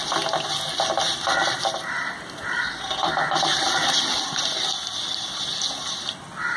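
A hand beating ghee and sugar in a stainless steel plate: continuous wet rubbing and smearing of fingers over the metal, in repeated strokes, as the mixture is creamed until smooth.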